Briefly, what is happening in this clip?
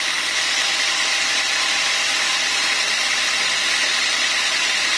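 Band saw mill running steadily while sawing hard small-leaf acacia wood. The steady machine noise holds an even high ringing tone throughout.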